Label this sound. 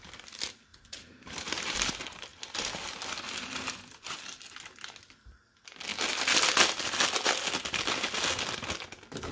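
plastic packaging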